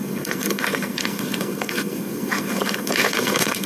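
A cat crunching dry treats: a run of sharp crunching clicks, sparse at first, then quicker and louder over the last second and a half.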